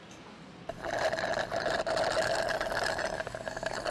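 Water glugging in a small plastic water bottle as it is drunk from, with air bubbling back in as a rapid, steady gurgle that lasts about three seconds. It is preceded by a faint click of the cap just before it starts.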